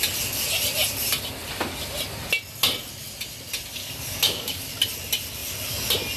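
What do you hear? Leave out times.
Street-food stall clatter: repeated clinks and knocks of dishes and cooking utensils over a steady low rumble.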